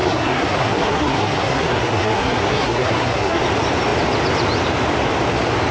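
Fast river current rushing steadily over a shallow, rocky stretch, a constant churning rush with a low rumble beneath.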